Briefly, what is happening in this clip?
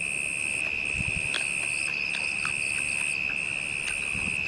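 Tropical forest insects calling together.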